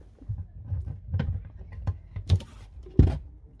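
A motorhome's carpeted double-floor hatch being unlatched by its flush pull and lifted open: a series of small clicks and knocks, with the loudest thump a little past three seconds in.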